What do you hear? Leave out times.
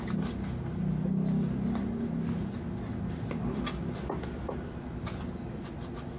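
Cloth rubbing over a clear plastic refrigerator tray as it is wiped clean, with scattered small plastic clicks.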